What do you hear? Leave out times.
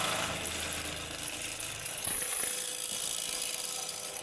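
Bench drill press running and drilling through a crimped copper cable connector held in a drill-press vise: a steady motor hum with cutting noise.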